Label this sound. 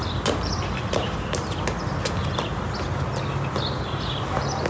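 footsteps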